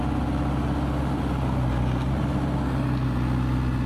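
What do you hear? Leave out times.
Kubota U-45 mini excavator's diesel engine running under load while it digs out tree roots, its note stepping up and down a few times.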